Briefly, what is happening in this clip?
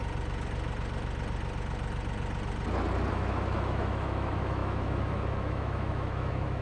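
Ford 1710 tractor's three-cylinder diesel engine idling steadily.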